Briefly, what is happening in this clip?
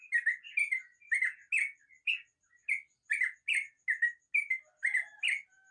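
Yellow-vented bulbul (trucukan) singing in a rapid 'ropel' chatter.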